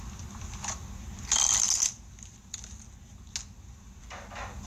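Packaging crinkling and rustling in the hands, with a loud burst of crinkling about one and a half seconds in, followed by a few small clicks and softer rustles.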